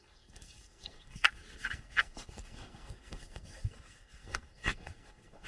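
Footsteps on an asphalt lane: a handful of sharp taps and scuffs at uneven intervals, the loudest about a second and a half to two seconds in, with faint birdsong behind.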